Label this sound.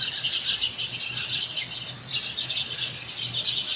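birds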